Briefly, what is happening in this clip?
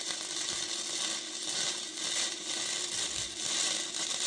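MIG welder laying a bead with gasless flux-core wire.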